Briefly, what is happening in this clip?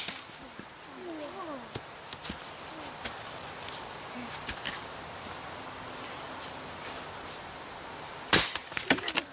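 Axe blows splitting a dry spruce log into quarters.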